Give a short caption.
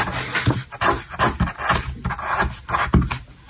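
Staedtler Norica graphite pencil writing on paper.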